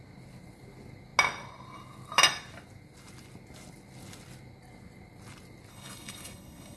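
Two sharp clinks of ceramic dishes about a second apart, the first ringing briefly, then soft squelching of a food mixture being mashed by hand in a ceramic plate.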